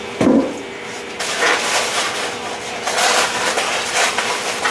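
Paper wrapping rustling and crinkling in several short stretches as a delicate item is unwrapped by hand, with one thump about half a second in.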